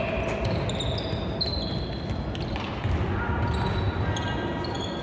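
Basketball play on a wooden gym court: sneakers squeaking in short, scattered squeals, and the ball bouncing now and then, over the steady background noise of a large hall.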